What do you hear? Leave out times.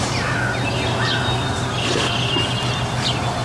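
Outdoor farm ambience.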